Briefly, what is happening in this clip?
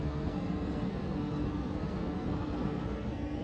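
Wind buffeting the microphone on the open deck of the ferry Excellent under way, over the steady hum of the ship's engines and funnel, which carries a couple of held droning tones.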